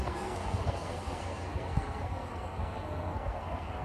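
Titan Cobra VTOL RC plane in forward flight: a faint, thin motor-and-propeller whine that fades as it flies off into the distance, under a low wind rumble on the microphone.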